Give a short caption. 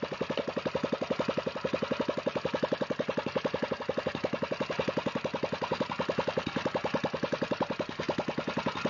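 Small Sogo single-cylinder four-stroke petrol engine running at a raised speed.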